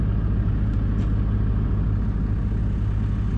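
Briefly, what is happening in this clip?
Diesel engine of heavy equipment running steadily.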